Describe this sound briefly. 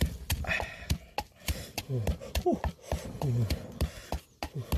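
Wooden pestle pounding chilies and salt in a mortar.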